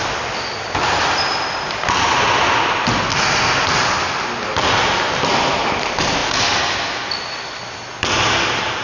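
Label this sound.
basketball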